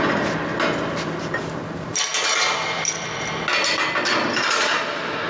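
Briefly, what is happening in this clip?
Steel grate plates and pins of a clinker cooler floor being fitted by hand: irregular metal-on-metal clanks, clinks and knocks, some ringing briefly.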